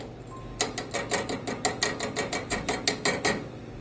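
Wire-mesh kitchen sieve shaken over a steel saucepan to sift flour into simmering pan juices, giving a fast, even run of metallic rattling clicks, about six a second, that stops shortly before the end.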